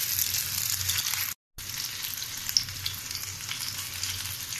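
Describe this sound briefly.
Noodle cutlets sizzling and crackling in hot refined oil in a nonstick frying pan as they are laid in one by one, a steady high-pitched frying hiss with scattered sharper pops.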